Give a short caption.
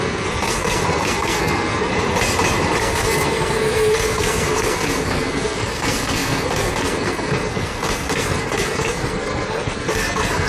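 Electric-hauled passenger train passing close at speed.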